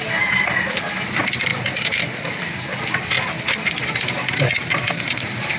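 Scattered sharp metallic clicks and clinks of tools and engine parts being handled around the timing-belt and water-pump area of a Toyota 2C diesel engine, over a steady high-pitched hum in the background.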